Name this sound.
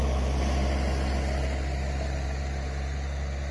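skid steer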